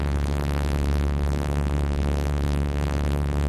I made this in Audacity! 0.1 Hz increments every second!
Sound ID is: 593661